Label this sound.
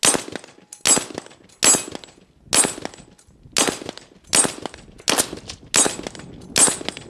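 rifle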